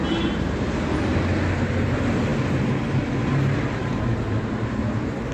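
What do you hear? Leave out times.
Steady road traffic noise: car and bus engines and tyres passing on the street, a continuous low rumble.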